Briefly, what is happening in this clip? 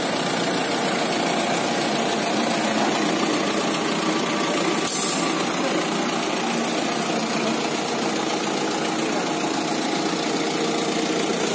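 A vehicle engine idling steadily.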